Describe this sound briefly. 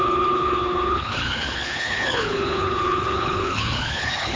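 Electric drill boring into wood.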